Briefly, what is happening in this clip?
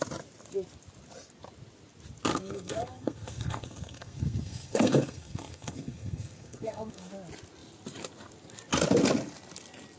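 Scattered knocks and clatters of broken blocks and timber being handled while rubble is cleared.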